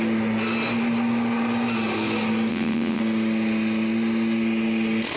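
Kirby upright vacuum cleaner running on carpet: a loud, steady motor hum over the rush of air and the brush roller. Near the end the hum cuts out suddenly, leaving only a rushing noise.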